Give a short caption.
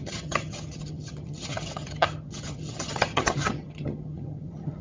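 Tarot cards shuffled overhand by hand.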